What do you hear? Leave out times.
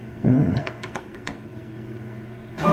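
The axis drive motors of a CNC-converted Craftsman 12x36 lathe whine steadily as they drive the slides through ball screws.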